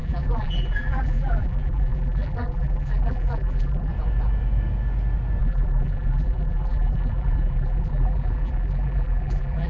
Yanchao, Kaoshiung - high-speed rail
inside of the high-speed rail, Sony PCM D50 + Soundman OKM II
14 April 2013, ~22:00